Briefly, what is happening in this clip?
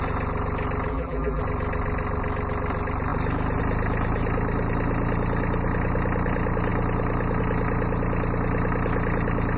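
Kubota B7100 compact tractor's small three-cylinder diesel idling steadily.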